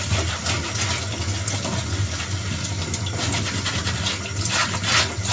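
Kitchen tap running while robot vacuum parts are rinsed by hand in the sink, with light splashes and knocks over a steady low hum.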